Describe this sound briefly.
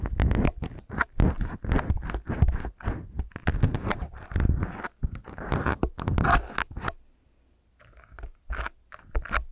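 Plastic syringes with needles worked right against foam-covered microphones.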